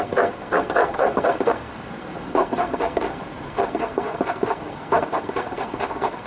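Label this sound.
pencil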